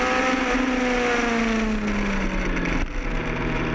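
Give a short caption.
Kawasaki ZX-10R inline-four engine at speed on a race track.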